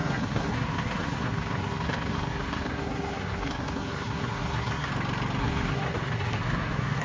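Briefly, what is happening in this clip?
Yanmar YM1610D compact tractor's diesel engine idling steadily.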